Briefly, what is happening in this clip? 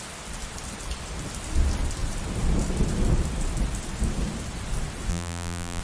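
Steady rain falling, with low rolls of thunder.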